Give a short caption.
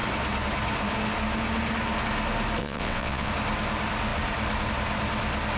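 Heavy wrecker's diesel engine running steadily under load as the overturned tanker is winched upright.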